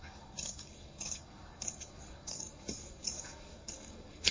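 Scissors snipping through brown pattern paper in short, regular cuts, about one snip every two-thirds of a second, then a louder rustle of the paper near the end.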